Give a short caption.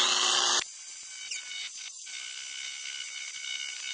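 Corded electric drill with a small wheel in its chuck, run in short bursts against the back of a silicon bronze casting.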